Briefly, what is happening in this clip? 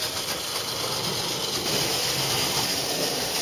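Mainline OO gauge LNER J72 model locomotive and its coaches running round the track: a steady hissing rattle of the small motor and wheels on the rails. It swells a little a few times as the train passes close by.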